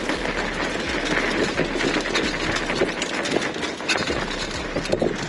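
Fat bike's wide tyres rolling fast over a rough dirt and gravel track, a steady crunching rumble with many small clicks and knocks as stones and bumps jolt the bike.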